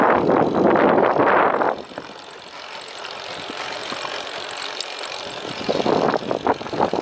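Wind buffeting the microphone and the rumble of a moving bicycle on a cracked paved path. The noise drops away about one and a half seconds in and comes back about five and a half seconds in.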